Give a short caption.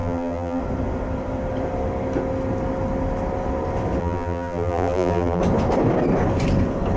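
Running sound inside the motor car of a 485 series 3000-subseries electric train: a steady rumble of wheels on rail under a traction-motor whine whose pitch climbs slowly.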